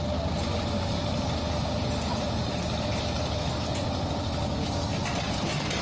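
A boat's engine running steadily at low speed, an even mechanical drone with a low hum.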